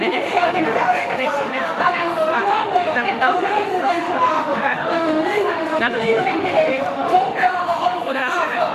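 Several people speaking aloud at once, their voices overlapping into a continuous babble in a large hall.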